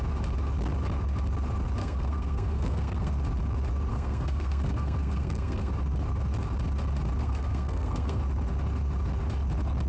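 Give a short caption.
Heathrow pod, a battery-electric driverless rapid-transit car on rubber tyres, heard from inside the cabin as it pulls away and speeds up.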